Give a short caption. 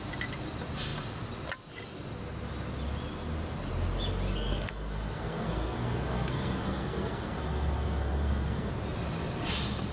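Open-air ambience.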